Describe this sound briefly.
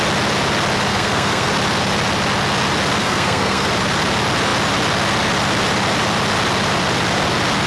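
Loud wind noise rushing over the camera microphone at riding speed, with a motorcycle engine running at a steady pace underneath.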